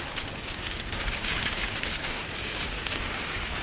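Mountain bike tyres crackling and crunching steadily over an icy, snow-crusted path, with wind rumbling on the microphone underneath.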